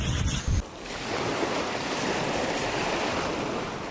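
Sea waves washing and wind buffeting the microphone over open water, a steady rushing hiss. In the first second a deep rumbling noise ends abruptly with a short loud burst.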